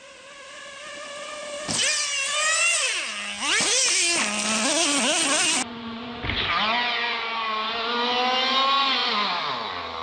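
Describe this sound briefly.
Traxxas Nitro Rustler 2.5's small two-stroke nitro engine revving high and letting off again and again as the RC truck runs at speed, its pitch sweeping up and down.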